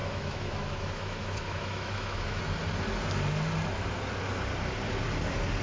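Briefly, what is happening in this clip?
Four-cylinder diesel engine of a Renault Scénic running steadily at idle. It has had a surging shake since an engine swap, which the mechanic suspects comes from a sensor. A few sharp clicks come from a screwdriver working on a sensor at the injection pump.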